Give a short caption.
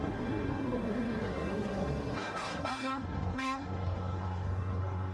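Heavy trucks, Scania V8s among them, driving past in a convoy with their diesel engines running, and air horns blasting repeatedly over them.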